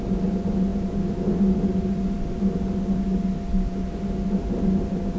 neoscenes: wind in bunker pipe
Wendover, UT, USA, 16 April 2010